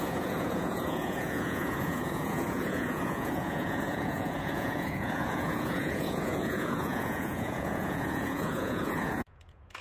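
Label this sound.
rotary tool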